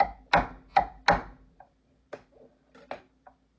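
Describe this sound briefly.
Chef's knife chopping into a cooked lobster claw's shell on a wooden cutting board.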